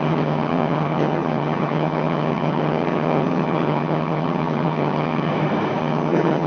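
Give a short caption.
Inside the car: a renewed JR Kyushu 811 series electric train (motor car KuMoHa 811-7609) running at speed. A steady drone of motor and wheel noise is overlaid with a few rail-joint clacks.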